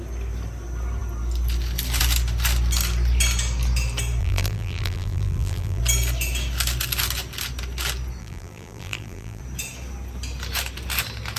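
A cat crunching dry food pellets from a plastic tray: irregular crisp crunches and clicks, over a low steady rumble.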